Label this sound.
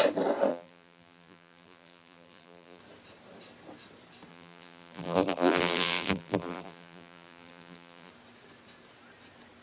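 wood scraping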